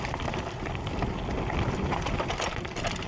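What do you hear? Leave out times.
Mountain bike rattling and clattering down a rough, stony dirt singletrack, heard from on the bike: a steady crunch of tyres on dirt and loose stones, with many sharp clacks as the bike jolts over the bumps.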